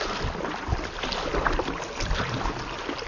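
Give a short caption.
Kayak paddle strokes: the blades dipping into the water and dripping, with small irregular splashes and water washing along the hull.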